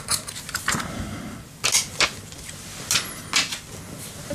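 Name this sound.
phone parts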